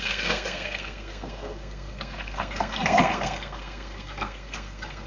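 Milk pouring in a steady stream into a plastic shaker cup, the liquid splashing and filling the cup, swelling briefly about two and a half seconds in.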